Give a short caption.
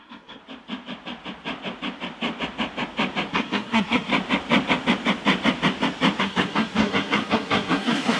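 LMS Black Five steam locomotive working hard, its exhaust beating in a rapid, even rhythm that builds from faint to loud as it comes close.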